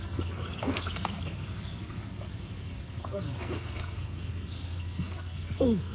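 A hooked fish being pulled out of the pond at the bank: a couple of short splashes in the first second, over a steady low rumble.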